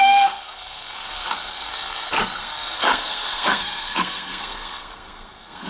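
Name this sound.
steam locomotive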